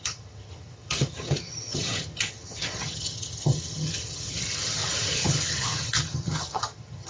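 Large paper cover sheet rustling and being peeled back from a diamond-painting canvas, with scattered sharp crinkles and a soft, longer peeling hiss in the second half.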